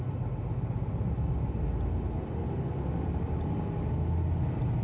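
Highway coach's engine and road noise heard inside the passenger cabin: a steady low rumble that swells slightly about three and a half seconds in.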